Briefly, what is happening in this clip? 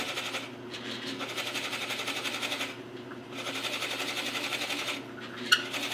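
Drill press motor starts and runs steadily while a Forstner bit bores a hardware hole in a wooden door rail.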